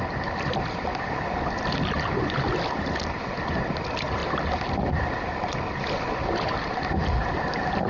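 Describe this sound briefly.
Kayak paddle strokes dipping into calm water.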